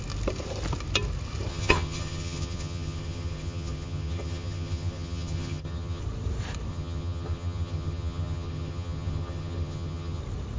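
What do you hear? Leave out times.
Chopped onions and green chillies sizzling in hot oil in a clay pot as they are stirred.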